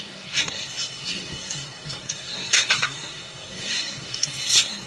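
Muslin cloth being unwrapped and pulled back from a bundle of thick hung curd: soft rustling and handling, with a few brief clicks, the loudest a little under three seconds in.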